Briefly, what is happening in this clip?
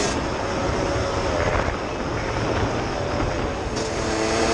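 Suzuki RM125's two-stroke single-cylinder engine pulling hard under way, its pitch climbing again and again as it revs out through the gears, with wind noise over the helmet microphone.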